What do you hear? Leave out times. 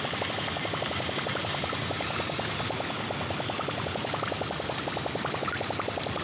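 Berkley Bucktooth Choppo topwater lure being reeled across calm water, its spinning tail churning the surface with a rapid, even plopping gurgle.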